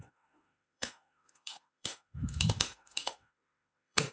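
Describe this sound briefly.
Irregular clicks, taps and knocks of a printed circuit board and hand tools being handled on a workbench while capacitors are desoldered from an amplifier power supply board, with short quiet gaps between them.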